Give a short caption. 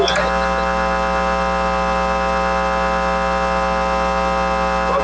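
Steady electrical mains hum with a stack of overtones on the audio feed.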